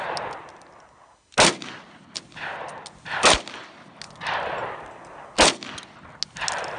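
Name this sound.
pistol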